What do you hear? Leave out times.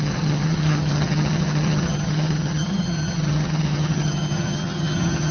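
Multirotor drone's electric motors and propellers buzzing steadily in flight, heard up close from the camera mounted on the drone itself.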